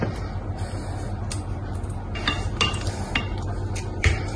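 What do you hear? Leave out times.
Kitchen tongs clicking and tapping against a glass baking dish while turning sauce-coated pork belly strips.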